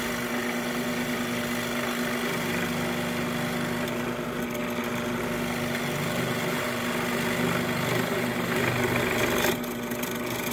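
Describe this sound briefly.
Bench drill press motor running with a steady hum while the bit drills pilot holes into a wooden stool seat.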